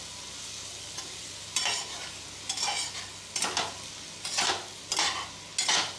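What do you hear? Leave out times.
A flat metal spatula scrapes and stirs diced potatoes and onions frying with ground spices in oil in a steel pot, over a steady sizzle.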